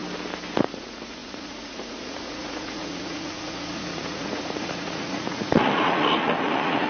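Steady hiss and crackle of an old film soundtrack with a faint low hum, and a single sharp pop about half a second in. About five and a half seconds in it cuts suddenly to louder street noise with traffic.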